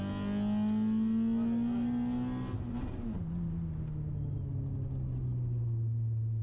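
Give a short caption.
Small hatchback's engine heard from inside the cabin while lapping a track. It runs steadily.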